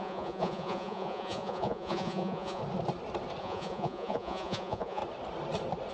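DP railcar running along the track: a steady rumble of engine and wheels, broken by frequent, irregular clicks and knocks from the wheels over the rails.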